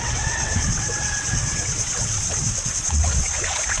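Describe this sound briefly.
Outdoor ambience of wind rumbling on the microphone and water lapping, uneven low buffeting under a steady faint high hiss.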